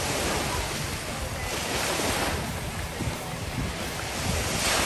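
Small waves breaking and washing up onto a sandy beach, the hiss swelling and easing every second or two, with wind buffeting the microphone.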